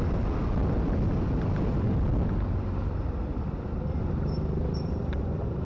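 A two-wheeler ridden along a road, its engine running under loud, rumbling wind noise on the microphone.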